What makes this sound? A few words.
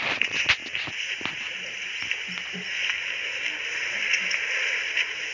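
leaves rustling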